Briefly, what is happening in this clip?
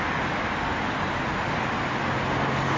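Steady city street traffic noise.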